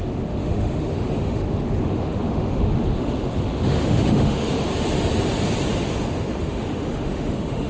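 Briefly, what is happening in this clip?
Steady wash of ocean surf on a rocky shore, with wind on the microphone.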